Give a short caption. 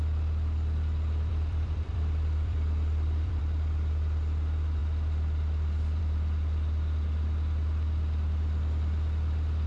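Cessna 152's four-cylinder Lycoming O-235 engine and propeller heard from inside the cabin: a loud, steady deep drone with no change in pitch.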